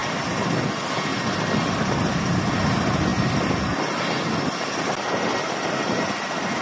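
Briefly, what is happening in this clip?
MV-22 Osprey tiltrotor aircraft running nearby: a steady noise of turboshaft engines and proprotors with a faint high whine.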